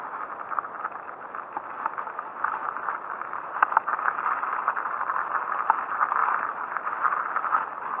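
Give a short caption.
Mountain bike riding over a rough, snowy forest trail: tyres rolling over snow and dirt with a steady rattle from the bike and frequent sharp knocks over bumps.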